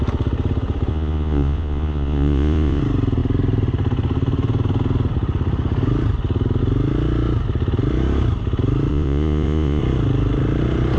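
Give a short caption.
KTM 350 XC-F dirt bike's single-cylinder four-stroke engine under way, revving up and down through the gears.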